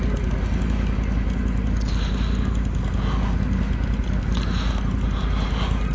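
ATV engine running with a steady low rumble.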